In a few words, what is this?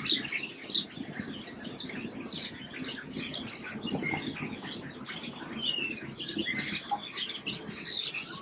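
songbird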